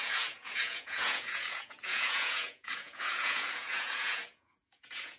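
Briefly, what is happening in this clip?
Metal coins clinking and scraping against each other and a wooden tabletop as hands slide and sort a large pile of Turkish 1-lira and 50-kuruş coins, in bursts with short pauses.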